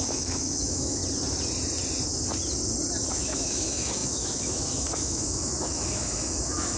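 Insects chirring steadily in one continuous high-pitched drone, with a few faint clicks over it.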